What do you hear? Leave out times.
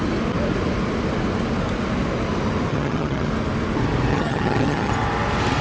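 Steady hum of road traffic.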